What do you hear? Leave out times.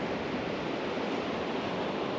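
Ocean surf breaking and washing onto a sandy beach, a steady rushing noise.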